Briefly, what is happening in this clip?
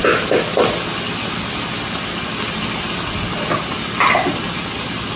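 Cubed deer meat sizzling steadily as it browns in olive oil in a skillet.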